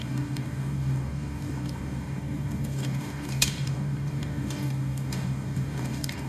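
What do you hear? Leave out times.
A knife blade cutting and shaving dry bars of soap, scraping and crumbling through them with scattered sharp little snaps, over a steady low hum.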